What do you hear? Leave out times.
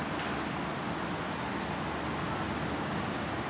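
Steady city road traffic: cars passing on a busy street, an even continuous noise with a low rumble and no single event standing out.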